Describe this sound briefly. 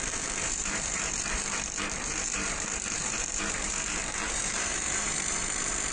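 Electromagnetic oscillator engine of a homemade robotic insect running.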